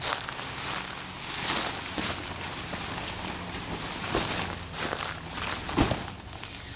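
Nylon fabric of a Gazelle T4 pop-up hub tent rustling and flapping in irregular strokes as its walls are pulled out by the handles, mixed with footsteps on leaf litter and wood chips.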